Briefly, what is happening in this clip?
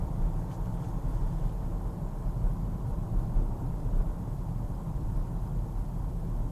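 Car driving at a steady pace: a constant low rumble of road and engine noise.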